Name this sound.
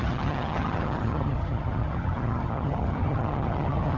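traffic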